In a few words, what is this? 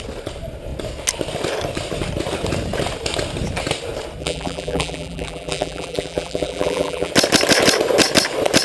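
paintball marker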